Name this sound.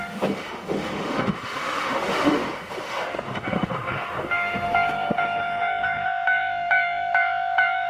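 level crossing bell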